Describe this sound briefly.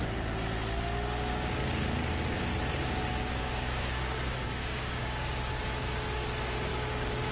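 Green Climber LV600 remote-controlled slope mower's Kohler engine running hard, its mulching head spinning as it chews into brush and small trees.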